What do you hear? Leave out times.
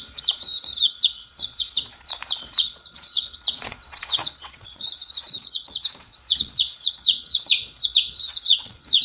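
A group of young chicks peeping without pause: rapid, high-pitched falling peeps overlapping one another.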